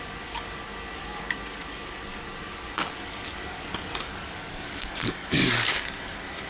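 Handling noises from a cast-iron hand riveter: a sharp click about two and a half seconds in, then a few quick clicks and a short clatter near the end as it is handled and set down.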